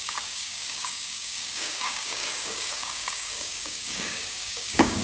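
Hands handling a small cardboard trading-card box: faint scraping and light taps as the lid comes off and the contents are lifted out, with one sharper knock about four and a half seconds in.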